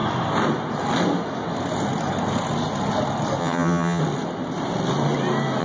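Monster truck engines running and revving, with a steady loud din.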